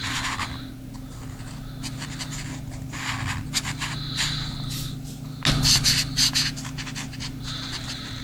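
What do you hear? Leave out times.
Felt-tip marker rubbing on paper in short back-and-forth colouring strokes, faint and in irregular bursts.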